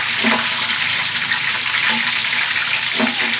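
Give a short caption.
Breaded chicken drumsticks sizzling steadily as they fry in hot oil in a pan.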